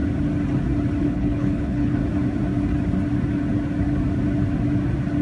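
Steady low background hum with one constant tone, from an unseen running machine or appliance; no sound of the mineral being handled stands out.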